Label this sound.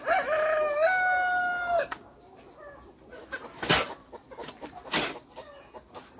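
rooster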